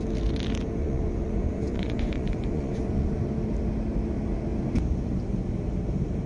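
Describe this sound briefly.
Car cabin noise while driving.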